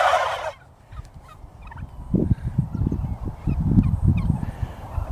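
A recorded turkey gobble from a squeezed turkey plush toy's sound chip, its last squawk ending about half a second in; after a short lull there is low rustling handling noise from hands working the plush, and a fresh gobble starts at the very end.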